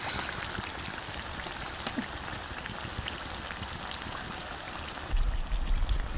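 Slices of taro sizzling and crackling as they fry in oil in a pan, a dense steady spatter of small pops that starts suddenly. A low rumble joins near the end.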